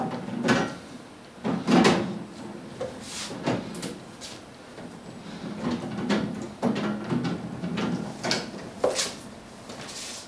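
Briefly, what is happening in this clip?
A metal frame being fitted onto the top edges of the glass panels of a collapsible glass terrarium: a series of irregular knocks, clicks and light scrapes of metal against glass.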